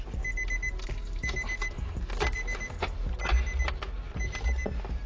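Nissan 350Z's warning chime beeping with the door open, repeating about once a second, each time a quick run of three or four high pips. A few knocks from handling the interior trim and a low rumble sound under it.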